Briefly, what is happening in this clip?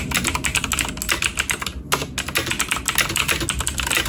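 Fast typing on a Razer BlackWidow X tenkeyless mechanical keyboard with Razer Green clicky switches: a dense run of sharp clicks, broken by a few brief pauses.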